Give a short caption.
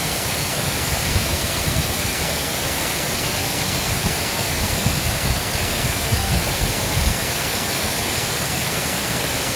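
Steady rush of water flowing over a low dam spillway and across rocks, with irregular low rumbles underneath.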